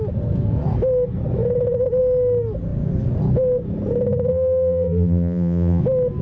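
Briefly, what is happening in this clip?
White ringneck dove (puter putih) cooing repeatedly.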